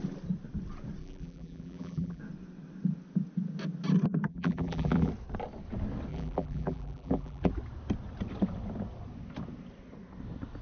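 Canoe hull pushing into reeds: stems brushing and scraping along the hull, with a run of sharp knocks and scrapes from about four and a half seconds in.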